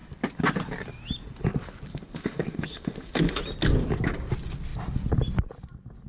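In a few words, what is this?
trailer door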